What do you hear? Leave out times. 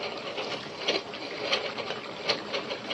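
Wooden spatula stirring and scraping through mutton and green chillies frying in oil in a metal pot, with a steady sizzle and repeated short scraping clicks. The lemon-juice liquid is being cooked down until it dries.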